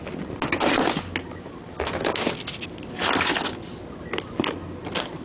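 Cardboard box and its packed contents being handled: scattered scrapes, rustles and light knocks as items are put back in the box.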